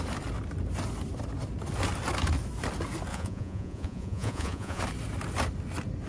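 Carded Hot Wheels blister packs, cardboard backs and plastic bubbles, rustling and scraping against each other as a hand rummages through a bin of them. The rustles come irregularly, louder about two seconds in and again near the end, over a steady low rumble.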